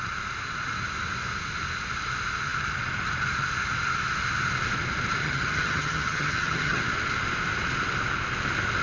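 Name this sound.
wind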